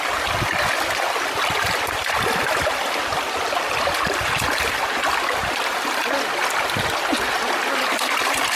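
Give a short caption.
Shallow stream running over rocks.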